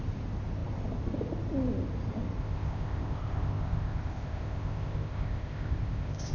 Zaloggou, Corfu, Greece - Leonida Vlachou Square - Πλατεία Λεωνίδα Βλάχου
A flock of pigeons. In the background cars from the nearby street.